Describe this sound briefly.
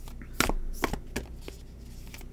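A tarot deck being shuffled by hand: a series of irregular sharp slaps and taps of card stock as the deck is split and restacked.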